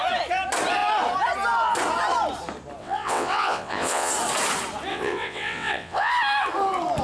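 Staged combat: several sharp clashes of weapons, mostly in the first half, amid fighters' shouts and crowd voices.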